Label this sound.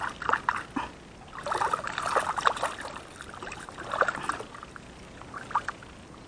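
water splashing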